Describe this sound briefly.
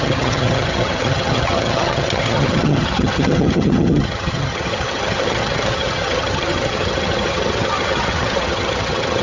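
Steady engine hum of cars idling in a queue.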